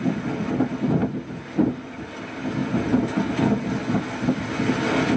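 Wind buffeting the microphone over the rumble of rough, choppy sea: an irregular, gusting noise with no steady engine tone.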